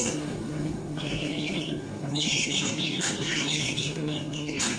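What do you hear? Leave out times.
African yellow white-eyes chattering agitatedly in fast runs of short, high, falling chirps as two birds fight through the bars of neighbouring cages, with a few sharp clicks and wing flutters against the cage.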